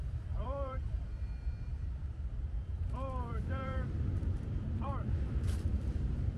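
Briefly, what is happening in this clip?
Steady low rumble of an outdoor city background.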